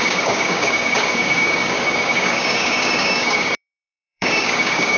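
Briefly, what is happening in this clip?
Steady noise with a constant high whine.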